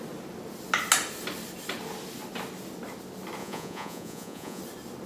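Light clicks and knocks of an Edgun Matador PCP air rifle being handled and turned while it is wiped down with a cloth, the two loudest a little after a second in, then scattered softer taps.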